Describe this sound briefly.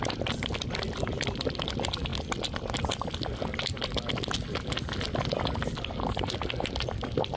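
Pot of coconut saltfish rundown cooking at a boil, giving a dense, irregular crackle of bubbling and spitting over a faint hiss.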